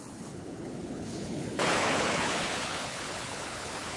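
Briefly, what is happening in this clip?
Surf washing up over a black sand beach.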